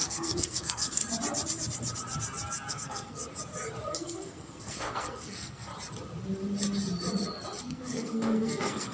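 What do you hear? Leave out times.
Green wax crayon rubbing across drawing paper in quick, repeated strokes as a shape is coloured in.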